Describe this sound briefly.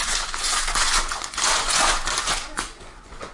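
Wrapper of a baseball card pack crinkling and tearing as it is ripped open and peeled off.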